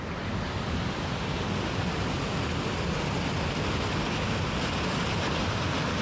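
Small mountain waterfall rushing in a steady stream of white noise, growing gradually louder.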